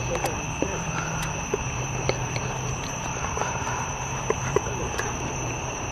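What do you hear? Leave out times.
Night insects calling in one continuous high-pitched tone, with faint, indistinct voices murmuring underneath.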